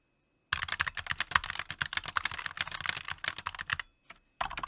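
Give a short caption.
Fast typing on a Razer BlackWidow V3 keyboard with Razer Yellow silent linear switches.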